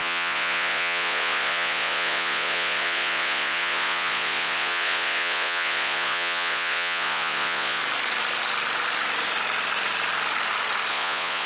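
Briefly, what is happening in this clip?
Garden tractor engine running hard under load as it drags a weight-transfer sled down a dirt pulling track: a loud, steady drone whose pitch wavers slightly as the engine lugs.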